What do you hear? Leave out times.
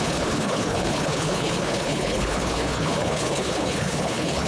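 Sugar beet rescreener running: its conveyors and vibrating shaker give a constant mechanical din.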